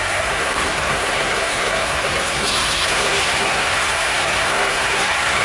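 Reduced braising sauce sizzling in an aluminium pot on a gas stove, a steady hiss as the duck browns in it. A spoon clicks once against the pot near the end.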